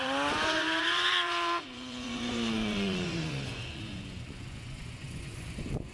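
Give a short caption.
KTM X-Bow's engine revved hard again and again at a standstill, the pitch sweeping up and dropping away, with tyre squeal during a burnout.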